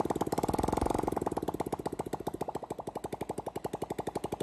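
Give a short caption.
Honda CG 125's air-cooled single-cylinder four-stroke engine running with its tappet cover off, a fast even beat of firing pulses.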